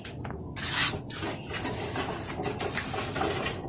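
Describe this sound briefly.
Hand trowel scraping and rubbing across wet concrete in repeated strokes as the fresh surface is smoothed.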